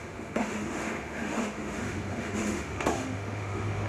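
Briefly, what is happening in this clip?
A metal spoon scraping and clinking against the sides of an aluminium pot at irregular intervals as semolina is stirred into hot water.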